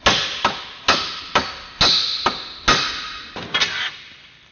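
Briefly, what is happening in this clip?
Hammer strikes on aluminium window-screen frame profiles during assembly.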